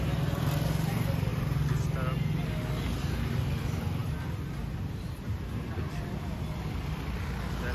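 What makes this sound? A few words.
traffic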